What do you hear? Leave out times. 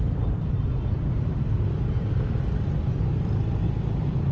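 Motor scooter riding slowly through dense motorbike traffic: a steady low engine and road drone mixed with the hum of the surrounding motorbikes.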